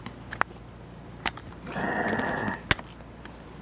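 Kitten giving one high-pitched mew of under a second, about two seconds in, among several sharp taps and clicks.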